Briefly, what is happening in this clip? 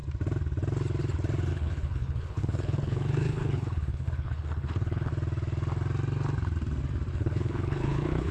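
Small single-cylinder four-stroke engine of a Honda pit bike running.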